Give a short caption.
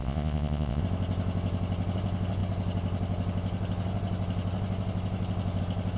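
Chevrolet Nova's engine running, heard at the tailpipe.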